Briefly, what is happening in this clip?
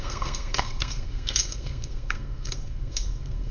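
Scattered light clicks and taps at an uneven pace, over a steady low hum.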